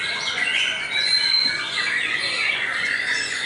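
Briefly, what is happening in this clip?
White-rumped shamas singing, their songs overlapping in a dense, unbroken chorus of whistles, chirps and trills.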